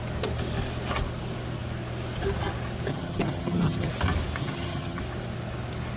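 Wire-harness cables and small plastic connectors being handled on a circuit board: a few light clicks and rustles, with the loudest knocks about three and a half seconds in. A steady low hum runs underneath.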